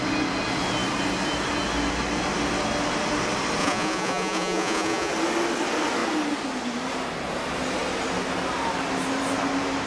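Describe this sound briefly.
Roosevelt Island Tram cabin riding and pulling into its station.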